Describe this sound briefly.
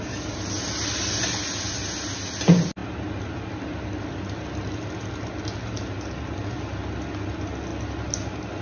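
A spoon stirring curry masala frying in a metal pan.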